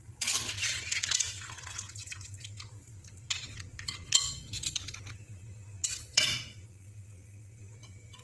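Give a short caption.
Shellfish in sauce (clams, mussels, squid and shrimp) being served into a white ceramic bowl: shells clattering and clinking against the china in repeated bursts, with a steady low hum underneath.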